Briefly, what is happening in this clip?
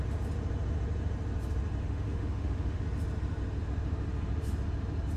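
Diesel locomotive engine idling close by, a steady deep drone.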